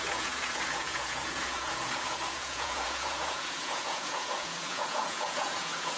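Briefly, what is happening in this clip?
Battery-powered Plarail toy trains running on plastic track: small electric motors whirring and wheels rattling over the plastic rails and points.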